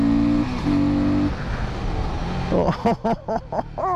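Royal Enfield Guerrilla 450's single-cylinder engine running while the bike is ridden, its pitch easing down slightly in the first moment and picking up again briefly about a second in. A voice is heard near the end.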